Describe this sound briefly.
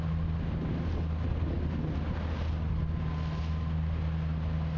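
Outboard motor of a rigid-inflatable coach boat running at steady speed.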